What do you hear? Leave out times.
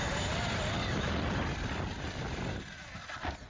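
Onboard sound of an Arrma Fireteam 6S RC car driving, its 2050Kv brushless motor and drivetrain whining up and down in pitch as the throttle is worked, over a steady rumble and rattle from the tyres and chassis.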